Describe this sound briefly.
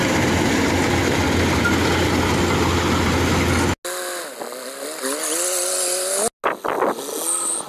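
Kubota DC105X rice combine harvester running close by while cutting, a dense steady machine noise over a low diesel hum.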